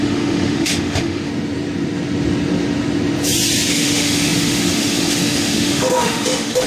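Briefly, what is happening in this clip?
Stir-frying in a wok on a stove.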